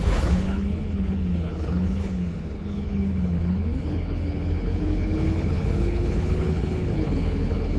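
Cummins ISBe 4.5-litre four-cylinder diesel of an Alexander Dennis Enviro 200 MMC bus running under load, heard from inside the saloon over a heavy low rumble. Its note climbs in pitch about four seconds in and dips a little near the end as the bus accelerates.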